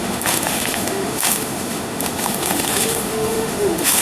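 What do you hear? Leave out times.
Homemade paper squishy, a paper chip-bag shape, crinkling and crackling as it is squeezed and crumpled in the hands: scattered sharp crinkles, a few louder ones, over a steady low hum.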